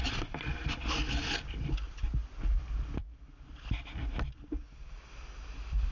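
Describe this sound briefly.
Wind buffeting the microphone over water rushing and splashing along the hull of a sailboat under sail, with a few sharp knocks.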